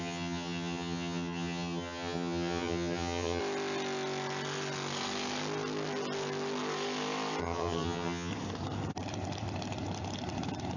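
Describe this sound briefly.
Drag-racing cars' engines: a first-generation Chevrolet Camaro launching and pulling away down the strip, its engine note climbing.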